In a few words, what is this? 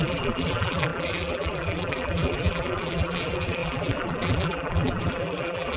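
helicopter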